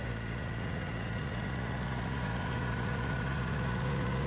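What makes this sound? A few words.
tractor engine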